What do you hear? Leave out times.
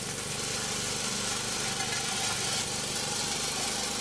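Engines of road-patching machinery, a road roller among them, running steadily.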